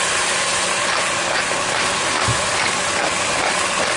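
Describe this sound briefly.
Ground meat sizzling softly in a pot.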